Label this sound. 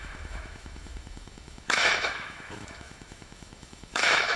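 gunshot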